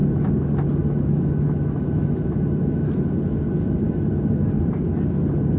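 Cabin noise inside a Boeing 737-700 taxiing slowly on the apron, its CFM56 engines at idle: a steady hum with a steady low tone in it, and a few faint clicks.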